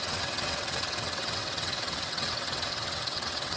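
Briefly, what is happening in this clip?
Massey Ferguson tractor's diesel engine running steadily at low revs, about 600 to 700 rpm, driving a PTO-powered water pump for sprinklers.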